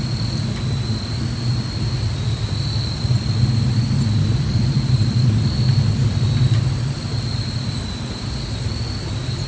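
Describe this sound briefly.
A faint, steady low rumble, with insects trilling steadily at a high pitch over it.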